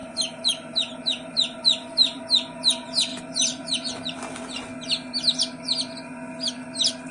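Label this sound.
chick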